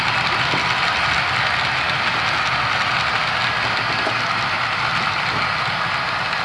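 HO-scale model freight cars rolling past on the track: a steady whir of small metal wheels on the rails with faint clicks.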